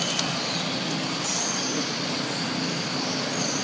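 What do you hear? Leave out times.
Outdoor ambience: a steady low hum with short, high chirps scattered throughout.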